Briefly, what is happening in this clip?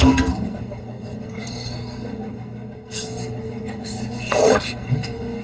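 Steel screwdriver scraping and clicking against a rusted metal sink-strainer locknut in scattered strokes as it is worked into the hacksaw cut to pry the nut apart.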